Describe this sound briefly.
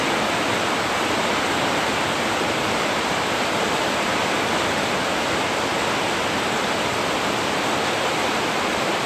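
Heavy rain falling steadily, an even, unbroken hiss that holds the same level throughout.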